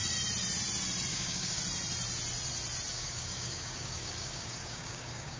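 Antique Century repulsion-start induction-run electric motors coasting down: a whirring hum with hiss that slowly falls in pitch and fades.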